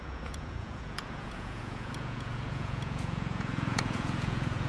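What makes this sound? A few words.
vehicle engine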